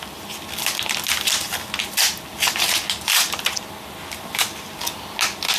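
Crinkling and clicking of plastic toy packaging being handled and opened, an irregular string of small sharp crackles, the loudest about two and three seconds in.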